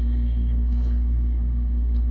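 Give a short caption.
Carving knife slicing small chips from a block of wood: a scattered handful of short, crisp cuts, over a steady low hum.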